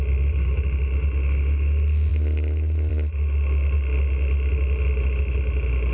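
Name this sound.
motorcycle engine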